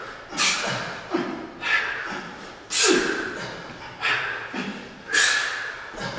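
Forceful breaths from several men swinging kettlebells, one about every second, loosely in time with the swings.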